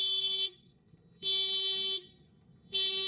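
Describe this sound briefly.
2018 Honda Civic's factory alarm going off.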